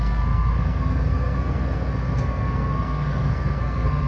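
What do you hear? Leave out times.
MÁV class M62 diesel locomotive's two-stroke V12 engine idling.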